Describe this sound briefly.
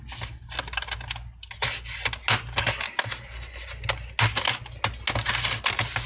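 Plastic pry tool run along the seam of an HP 17 laptop's plastic back cover, the cover's clips snapping loose in irregular sharp clicks, with stretches of plastic scraping.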